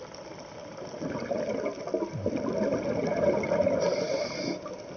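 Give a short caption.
Scuba diver breathing through a regulator underwater.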